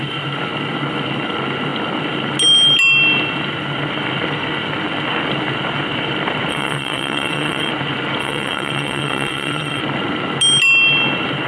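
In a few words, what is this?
bicycle bell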